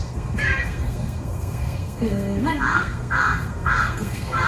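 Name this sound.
crow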